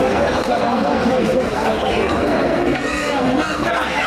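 Several people talking at once: steady background chatter of voices.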